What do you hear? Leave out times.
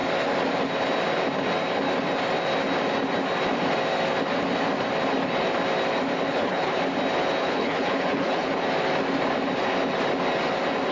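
HEMSAW DC8080 industrial bandsaw cutting through a pickup truck's cab, its blade working through the sheet-metal pillar and window frame. A steady metal-cutting screech with a high ringing tone over a dense grinding noise, even in level throughout.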